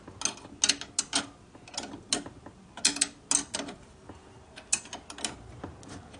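A wrench working the clamp bolt on the base of a wheel truing stand as it is tightened down: a string of irregular, sharp metal clicks.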